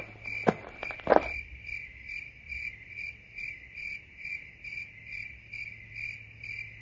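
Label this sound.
cricket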